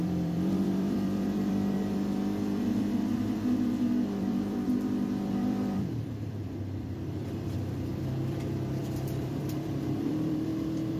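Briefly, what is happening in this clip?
Polaris RZR 900 side-by-side's twin-cylinder engine running steadily under throttle while driving.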